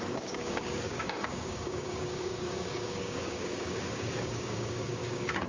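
Emery Thompson 12NW 12-quart batch ice cream freezer running loudly and steadily with a low hum, its dasher turning while a batch is drawn off into a container. A few light knocks sound near the start and again near the end.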